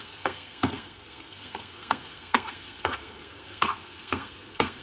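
A spatula stirring spiced mashed potato in a non-stick frying pan, knocking and scraping against the pan about twice a second, over a steady sizzle of the frying oil.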